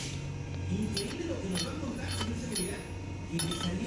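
A metal gauge rod clinking against the aluminium valve seat and bowl of an LS cylinder head as it is worked through the port to check the bowl cut: about five sharp, irregular clinks over a steady low hum.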